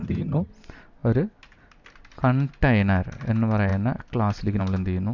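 Computer keyboard keys tapped in short quick runs between stretches of a man talking, the voice being the louder sound.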